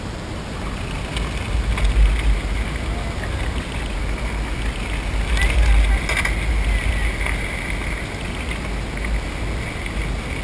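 Wind rumbling on the microphone of a camera set low at the roadside while a group of bicycles ride past, faint throughout and loudest about five and a half seconds in as one rider passes close, with a sharp click at that moment and another near the end.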